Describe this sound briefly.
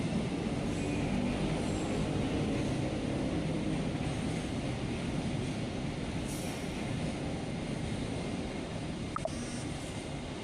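Low, steady rumble of trains running through a station.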